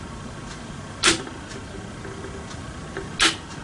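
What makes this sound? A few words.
click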